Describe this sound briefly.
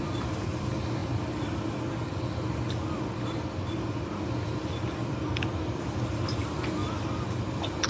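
Steady low rumble of background noise with no speech, broken by a few faint clicks.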